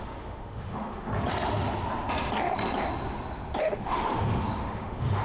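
Racquetball rally: several sharp knocks of the ball being struck and hitting the court walls, echoing in the enclosed court.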